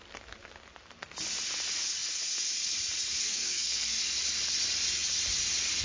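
Steam locomotive's cylinder drain cocks blowing off steam: a loud steady hiss that starts suddenly about a second in and cuts off near the end, where low thumps from the engine follow.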